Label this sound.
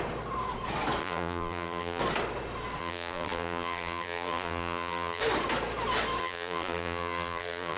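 bale wrapper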